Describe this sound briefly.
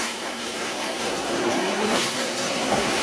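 MDC horizontal form-fill-seal packaging machine running as it forms, fills and seals rigid HIPS trays.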